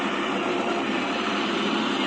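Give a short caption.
Caterpillar tracked excavator's diesel engine running steadily.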